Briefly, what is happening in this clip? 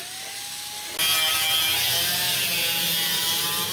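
Electric angle grinder with a thin cut-off disc slicing through galvanized sheet steel, its high whine wavering in pitch as the disc bites and eases, with a few short breaks in the cutting.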